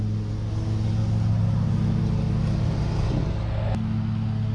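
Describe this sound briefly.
A heavy truck's diesel engine idling steadily.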